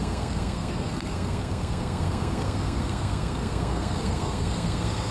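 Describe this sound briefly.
Steady wind and road noise picked up by a handlebar-mounted GoPro Hero 2 on a bicycle riding over wet city streets, mixed with the sound of motor traffic.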